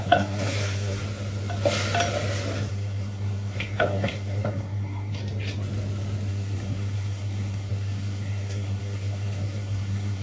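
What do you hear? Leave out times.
Scattered knocks and clinks of kitchen utensils against an aluminium cooking pot of meat and onions.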